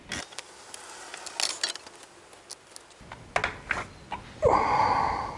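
Small clicks and light knocks of metal brake parts being handled at a car's disc brake caliper. About five seconds in there is a brief rasping noise lasting about a second.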